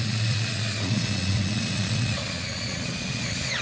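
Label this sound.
cordless drill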